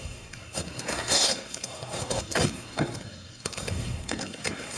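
Utility knife scoring an asphalt shingle along a speed square: a few short scraping strokes, with some sharp clicks in between.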